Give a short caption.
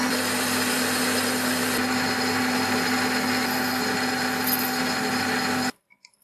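A few scattered light clicks and knocks.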